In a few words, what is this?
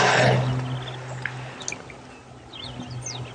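animal snort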